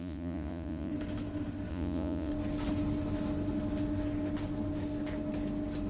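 Small electric blower fan at the base of a steel wood-burning stove running with a steady hum, forcing air into the fire, with scattered light clicks over it.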